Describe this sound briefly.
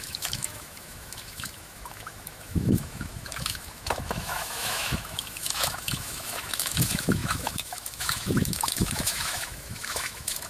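Hands sloshing and splashing through shallow muddy water in irregular bursts, with scattered small clicks and knocks.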